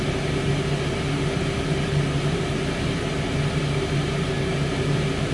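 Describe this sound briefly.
Tower air fryer oven running, its fan making a steady, even hum with a constant whirring tone.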